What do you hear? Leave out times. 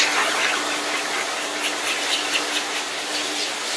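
Pet force dryer switched on at its low setting.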